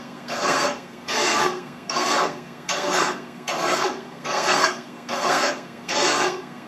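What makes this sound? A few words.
file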